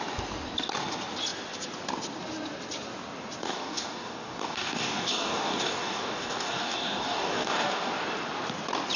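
Tennis rally on an indoor hard court: a series of sharp racket strikes and ball bounces, a second or a few seconds apart, over a low hall hush.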